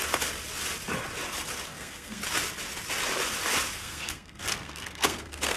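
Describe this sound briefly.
Thin plastic carrier bag rustling and crinkling as it is handled.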